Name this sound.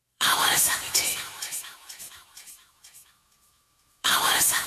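whispered vocal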